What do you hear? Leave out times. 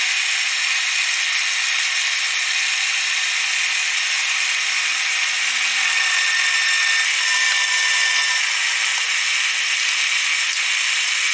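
Drill press running a twist drill through thick steel plate: a steady machine whine and cutting noise that holds at one level without breaks.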